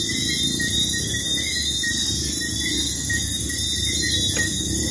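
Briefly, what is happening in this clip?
Insects chirping in a steady chorus: several high trilling pitches at once, slowly getting louder.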